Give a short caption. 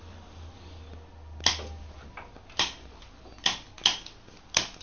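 Spring-loaded handheld chiropractic adjusting instrument (activator) firing against the patient's legs and back, giving about twenty sharp clicks at irregular intervals.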